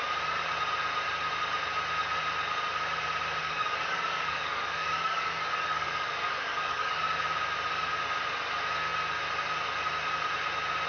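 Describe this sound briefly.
2004 Honda Gold Wing's 1.8-litre flat-six engine idling steadily. A high whine sits over it.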